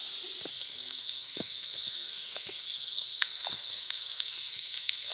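Steady high-pitched drone of a tropical forest insect chorus, with scattered footsteps and small knocks on rock as someone walks over a cave path; one sharper click a little past halfway.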